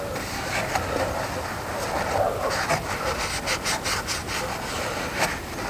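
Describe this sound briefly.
Blue paper towel rubbed around an engine's oil filler neck by nitrile-gloved hands.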